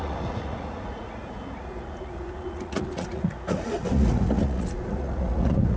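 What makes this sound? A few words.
car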